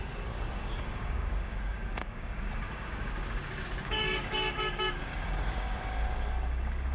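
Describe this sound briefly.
City traffic heard from inside a moving taxi: a steady low engine and road rumble, with short horn toots from surrounding vehicles.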